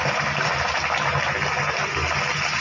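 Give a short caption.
A wheat-flour puri sizzling and bubbling as it deep-fries and puffs up in hot oil in a kadhai, with a few sharper crackles.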